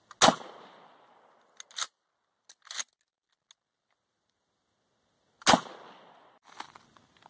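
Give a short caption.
Mossberg 12-gauge pump-action shotgun firing 1.75-inch mini shells: six shots.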